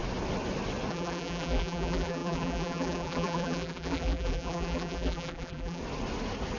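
Wind buffeting the microphone over the steady running of an off-road vehicle crossing desert sand. The noise dips briefly a few times in the second half.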